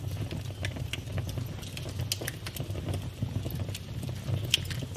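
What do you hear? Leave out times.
Burning wood logs crackling: a steady low rumble of the flames with a constant scatter of small pops, and a few louder sharp snaps spread through.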